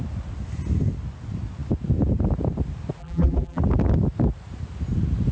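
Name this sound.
wind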